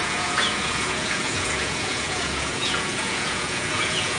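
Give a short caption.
Steady running water, the flow of nutrient solution through the PVC pipes of a hydroponic system, with a few faint high chirps over it.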